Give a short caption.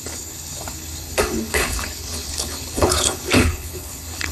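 A few scattered sharp knocks and scrapes of hard plastic as the cut-off top of a 55-gallon plastic drum is handled and pulled out of the drum.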